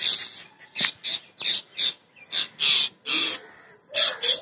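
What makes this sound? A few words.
parrot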